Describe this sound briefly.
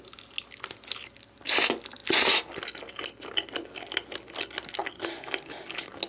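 Close-miked chewing of beef pizza, with wet mouth clicks and crunchy bites.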